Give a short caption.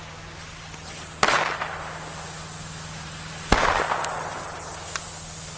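Firecrackers exploding on the ground.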